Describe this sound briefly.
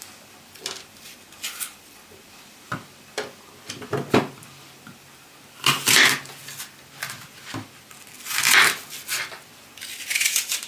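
Kitchen knife slicing crisp green apples on a wooden cutting board.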